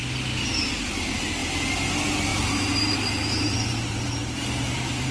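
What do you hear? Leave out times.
Single-deck bus with a Voith automatic gearbox driving, heard from inside: engine running with the gearbox's loud whistling, rising and falling with speed.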